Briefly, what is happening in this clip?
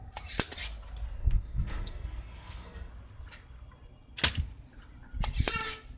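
Spring-loaded desoldering pump (solder sucker) being fired again and again while the flyback transformer's pins are desoldered from a CRT TV board.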